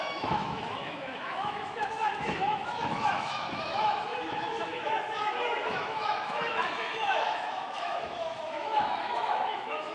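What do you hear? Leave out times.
Spectators and cornermen shouting continuously in a large hall during a boxing bout.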